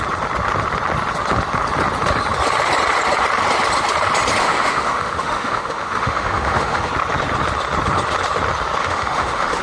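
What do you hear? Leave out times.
Passenger train running at speed, heard from an open coach door: steady rumble of wheels on rail, with wind buffeting the microphone.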